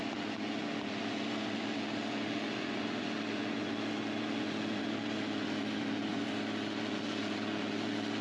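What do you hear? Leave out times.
Gleaner R72 combine harvester running steadily while harvesting wheat: a constant drone of several held tones under a broad rushing noise.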